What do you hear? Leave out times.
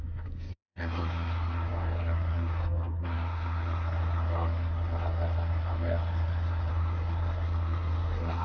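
Heavy truck's diesel engine idling with a steady low hum.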